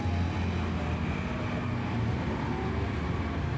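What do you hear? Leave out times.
Steady road traffic noise, with the low hum of running engines.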